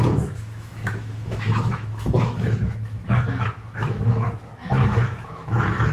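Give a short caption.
Dog growling in repeated bursts while tugging on a toy: play growls during a game of tug.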